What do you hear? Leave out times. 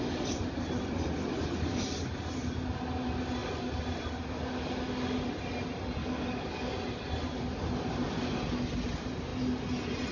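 Florida East Coast freight train's autorack and intermodal cars rolling past a grade crossing: a steady rumble of steel wheels on rail with clicking over the joints and occasional wheel squeals. Under it, the crossing bell rings as a steady pulsing tone.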